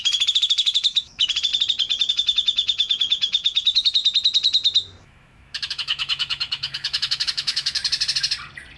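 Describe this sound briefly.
Caged songbird singing in bouts of fast, rapidly repeated notes and trills, with a few harsher rattling bursts and short pauses between bouts.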